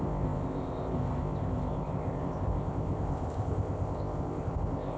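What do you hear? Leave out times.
Steady low wind rumble on the microphone.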